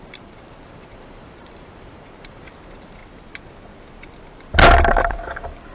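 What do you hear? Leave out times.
Band-powered speargun fired underwater.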